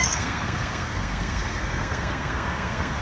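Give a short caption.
Narrowboat's diesel engine running slowly, a steady low drone.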